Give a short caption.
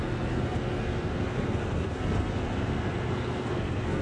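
Dodge Ram 2500's 12-valve Cummins inline-six turbo-diesel pulling under load while hauling a heavy bulldozer, heard from inside the cab with road noise.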